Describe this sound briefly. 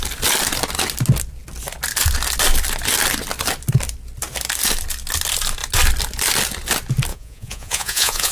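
Trading card packs torn open by hand, their foil wrappers tearing and crinkling in repeated bursts.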